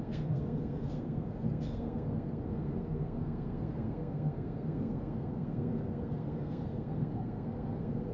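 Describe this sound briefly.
Jet airliner cabin noise at cruise, heard beside the wing-mounted turbofan engine: a steady, even rumble and rush of engine and airflow, deep in pitch with a faint underlying hum. A few faint small ticks are scattered through it.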